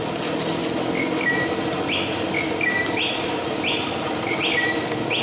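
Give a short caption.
A bird calling.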